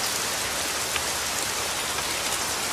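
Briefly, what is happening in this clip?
Steady rain falling.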